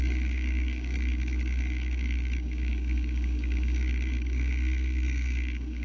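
Renault Clio rally car's engine idling steadily, heard from inside the stripped, roll-caged cabin.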